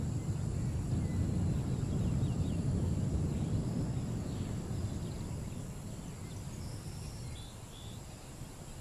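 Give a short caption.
Edited jungle-ruins ambience.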